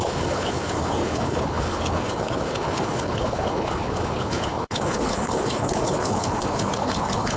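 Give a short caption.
Chiltern model single-cylinder horizontal mill steam engine running on live steam, its exhaust beats giving a rapid, even ticking. The steam valve is only cracked open while the engine is still warming up.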